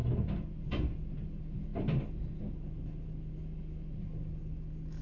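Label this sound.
garbage truck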